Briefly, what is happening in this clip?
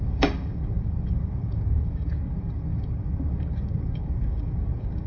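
A person chewing food close to the microphone, with several sharp clicks.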